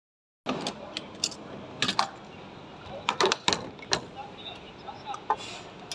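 Petrol station fuel dispenser running with a steady hum while fuel flows. After a brief cut, a series of sharp plastic and metal clicks and clacks as the pump nozzle is handled and hung back in its holster.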